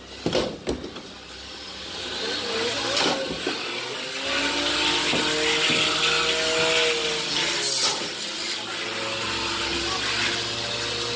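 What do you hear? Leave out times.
Beetleweight combat robots fighting in an enclosed plastic arena.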